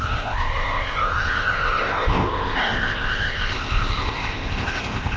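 Several riders screaming in overlapping, wavering voices over the low rumble and rush of a steel roller coaster train running through a dark section of track. The screams fade out near the end.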